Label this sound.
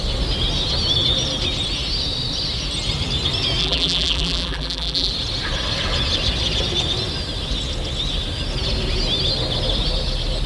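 birds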